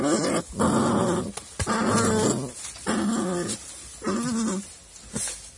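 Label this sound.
puppy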